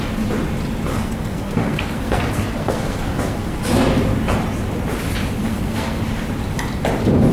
Cantoblanco Universidad, Madrid, España - Reading room
I chose a table in the middle of the room and sit down. I put the microphone at the
middle of the table. There are not many people. At the next desk someone takes out a
notebook from his backpack and puts it on the table. The dragging
of a chair far can be heard from where I am. Sound of steps in the stairs that heads to the second
floor. Someone sneezes. It is heard the typing on the laptops. More steps. Murmurs.
Moving things on the tables. The zip of a backpack while it's opened. Beeps of returning a
book.
Recorded with a Zoom H4n.